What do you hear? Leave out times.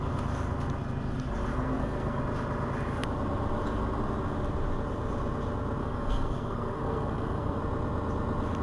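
Mercedes-Benz Citaro city bus's rear-mounted diesel engine idling steadily while the bus stands still.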